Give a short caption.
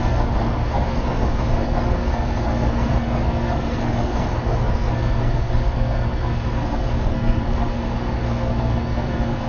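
Steady running noise of a large stationary engine: an even, dense hum with a few constant tones and no clear beat.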